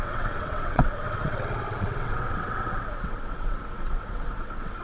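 Motorcycle engine running while the bike is ridden slowly, with a steady low rumble and one sharp click about a second in.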